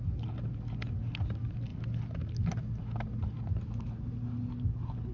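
A dog eating food from a hand, with irregular wet clicks of chewing and licking. A steady low hum runs underneath.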